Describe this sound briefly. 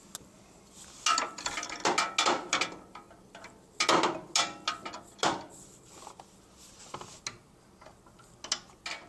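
Ratchet wrench clicking in several short bursts of quick clicks with pauses between them, as it turns a 17 mm crow's foot to back out a motorcycle's rear brake light switch that has just been cracked loose.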